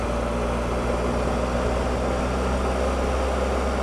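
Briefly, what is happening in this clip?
Triumph Explorer motorcycle's three-cylinder engine running at a steady pitch while cruising, over a steady rush of wind and road noise.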